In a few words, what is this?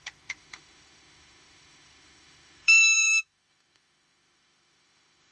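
parakeet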